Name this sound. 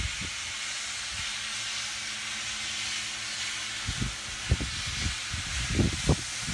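steam locomotive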